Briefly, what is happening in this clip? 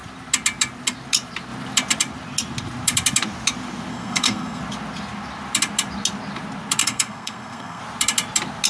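Drum brake self-adjuster star wheel being wound out with a screwdriver, the adjuster clicking over its teeth in short runs of two to four sharp clicks, about ten runs in all.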